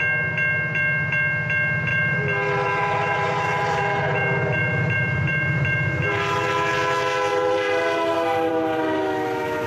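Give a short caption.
A CN diesel freight locomotive's air horn sounds four blasts, long, long, shorter, long, and the last one drops in pitch as the locomotive passes. A bell rings steadily under the first three.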